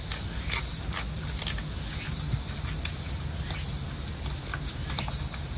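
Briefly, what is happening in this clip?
Domestic cat licking a treat held in a person's fingers: faint, irregular little wet clicks of its tongue, with a faint steady high tone behind.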